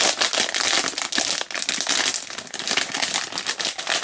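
Foil blind-bag wrapper crinkling and crackling in the hands as it is handled and worked open, in dense irregular crackles.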